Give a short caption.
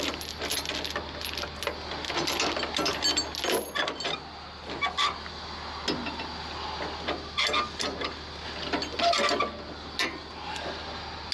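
Steel tie-down chains and binders being handled on a trailer deck: irregular metal clanks and chain-link rattles, over a steady low hum.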